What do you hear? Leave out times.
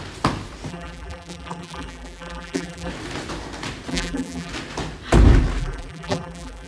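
Actors' feet stepping and stamping on a stage floor: scattered light knocks.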